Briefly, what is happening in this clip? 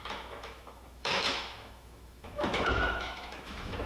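Frosted-glass panelled door being worked and opened: a handful of sharp clicks and clatters from the handle and latch.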